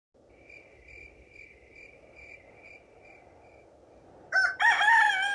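Crickets chirping in a steady high pulse over a faint hiss, then a rooster crows once about four and a half seconds in: a loud call that ends in a long, slightly falling held note.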